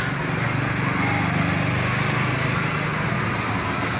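Small motorcycle engine running as it rides along the road toward the listener, growing louder towards the middle.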